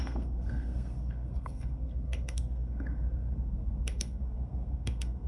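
Several short, sharp clicks, a few in quick pairs, over a steady low hum.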